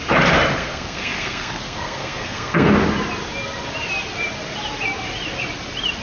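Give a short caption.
Background noise with no speech.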